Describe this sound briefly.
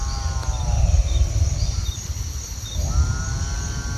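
Layered tropical rainforest ambience: a steady high insect drone.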